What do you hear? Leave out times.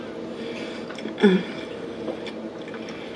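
Close-miked chewing of a bite of fried chicken sandwich.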